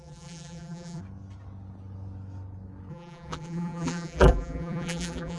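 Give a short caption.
Steady low hum of an idling car engine.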